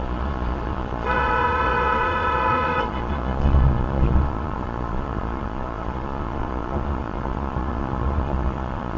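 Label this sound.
car horn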